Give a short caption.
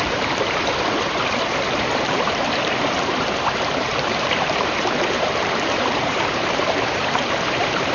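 Shallow stream babbling and gurgling as water runs over a submerged stone beside a mossy rock: a steady, even rush of water.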